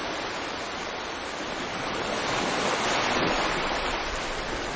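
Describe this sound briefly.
Choppy water splashing and lapping against a small boat's hull as a steady wash.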